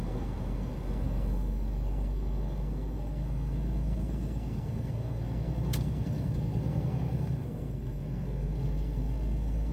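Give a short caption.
Truck engine heard from inside the cab, pulling away and accelerating from a stop.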